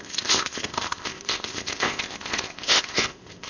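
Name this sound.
foil wrapper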